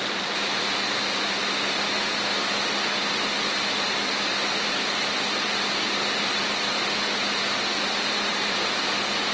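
Steady hiss of the recording's background noise, with a faint low hum underneath.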